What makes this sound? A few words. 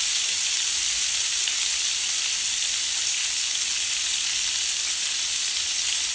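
frying pan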